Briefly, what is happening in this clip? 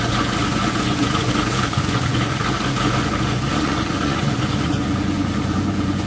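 A 2000 GMC Sonoma's 4.3 Vortec V6 running steadily through a straight y-pipe with no catalytic converter and a Spintech Pro Street muffler, burning off Seafoam and blowing thick white exhaust smoke.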